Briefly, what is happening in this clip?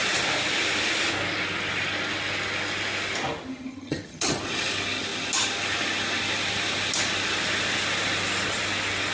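Elektra Maxi three-group espresso machine running hot water through its group heads into the drip tray, a steady hiss and splash, with sharp clicks as its keypad buttons are pressed.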